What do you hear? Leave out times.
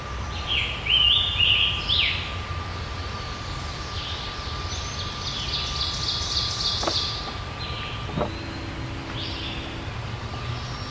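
Several songbirds singing in a spring forest, with separate phrases throughout.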